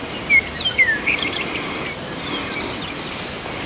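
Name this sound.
turkey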